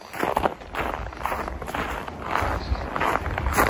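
Footsteps walking at a steady pace, about two steps a second, fading in and growing louder.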